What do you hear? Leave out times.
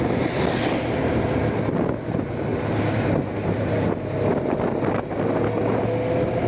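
Honda Crosstourer's V4 engine running steadily at road speed, heard from on the bike, under heavy wind rush on the microphone. The engine note rises and falls slightly a few times as the throttle changes.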